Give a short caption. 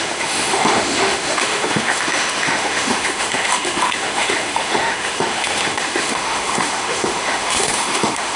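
Dog licking ice cream from a small cup held out by hand: a continuous run of small wet lapping and tongue clicks.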